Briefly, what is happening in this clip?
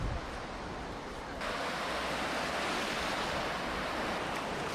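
Small waves washing in over a shallow sandy beach, a steady hiss of surf.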